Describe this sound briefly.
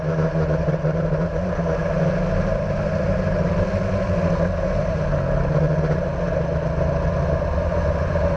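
Camera drone's motors and propellers heard from on board: a steady hum and buzz whose pitch wavers slightly as the aircraft manoeuvres.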